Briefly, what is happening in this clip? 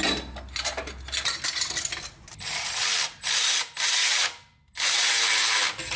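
Ratchet tightening the bolts of a turbo exhaust crossover tube.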